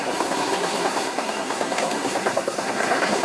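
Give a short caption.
A few light clicks and taps.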